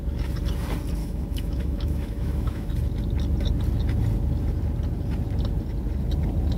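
A person chewing a mouthful of McDonald's hash brown with her mouth closed: faint, irregular small crunches and wet clicks. A low steady hum sits underneath.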